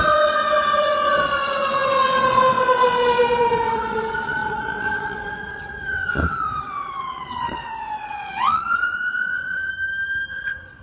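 Fire apparatus sirens wailing, two overlapping at first; the main tone slides slowly down in pitch for about eight seconds, then sweeps sharply back up about eight and a half seconds in and climbs again.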